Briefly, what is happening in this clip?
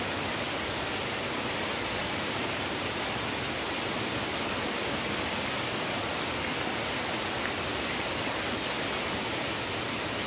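Heavy rain falling steadily on foliage, paving and water, with runoff pouring off a roof edge.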